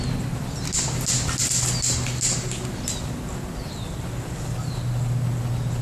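A string of sharp clicks and snaps, irregularly spaced a fraction of a second apart, in the first half, then a low steady hum with a few faint, short, falling chirps from a small bird.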